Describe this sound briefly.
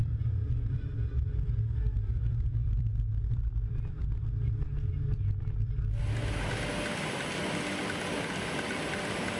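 Engine of a Sennebogen 735 E timber handler running steadily as it drives, heard from inside its cab as a deep rumble.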